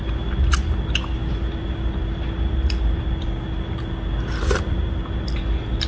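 A person quietly chewing food, with a few faint utensil clicks, the clearest about two thirds through, over a steady low room hum.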